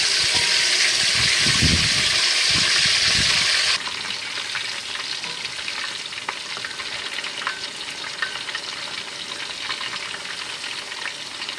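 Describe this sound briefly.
A whole chicken coated in chili paste deep-frying in a wok of hot oil, sizzling and bubbling steadily.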